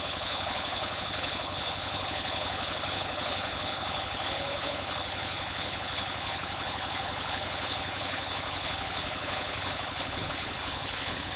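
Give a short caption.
Sawmill band saw cutting a rain tree log: a steady high hiss over the constant hum of the machine.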